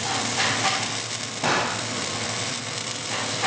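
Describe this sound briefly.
MIG welding arc on carbon steel pipe, welding the pipe-to-flange joint: a steady hiss with several short, louder pops spread through.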